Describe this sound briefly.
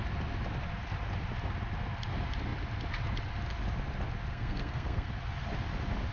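Wind buffeting the microphone in a continuous low, fluttering rumble over a steady rushing road noise, with a few faint clicks.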